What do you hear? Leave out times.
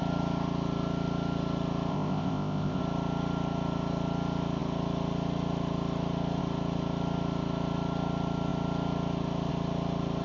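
Honda GCV160 single-cylinder four-stroke engine on a Troy-Bilt pressure washer running steadily under load, with the hiss of the pump's high-pressure spray from the wand. The pump is spraying freely again, no longer binding after an obstruction cleared.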